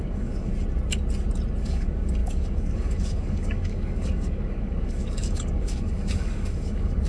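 Someone eating shaved ice from a cup with a spoon: small scattered clicks and scrapes of the spoon in the ice, with chewing, over a steady low rumble.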